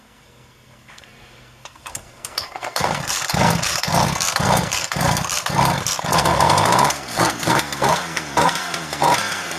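Old Poulan two-stroke chainsaw engine firing about two and a half seconds in and running with its revs rising and falling over and over. It is running on a few drops of fuel put down the carburetor, which should have been pumping fuel from the tank by now and is not.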